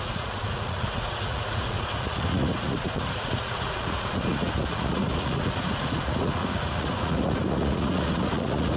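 John Deere combine harvester running as it cuts grain sorghum with its MacDon draper header: a steady machine drone that grows a little louder as the combine comes closer. Wind buffets the microphone in gusts from about one and a half seconds in.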